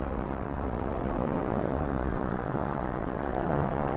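Steady low rumble of vehicle engines and traffic, heard muffled from inside a car.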